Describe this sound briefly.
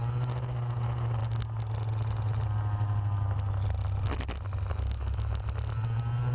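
125cc two-stroke racing kart engine heard onboard, revving up as the kart accelerates and dropping back as it slows for corners.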